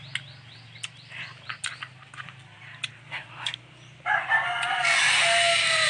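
Rooster crowing: one long cock-a-doodle-doo starting a little past halfway through, the loudest sound. Before it come scattered faint clicks and short high chirps.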